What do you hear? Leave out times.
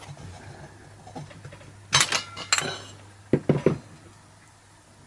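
A new piston sliding through the re-sleeved cylinder bore of a Honda Super Cub engine and being drawn out, a test of a tight piston-to-bore fit, with several separate metal clinks and knocks.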